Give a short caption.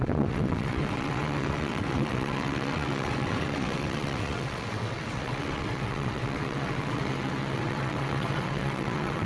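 Scania P310 fire truck's diesel engine running steadily while driving, heard from inside the cab, mixed with tyre and road noise.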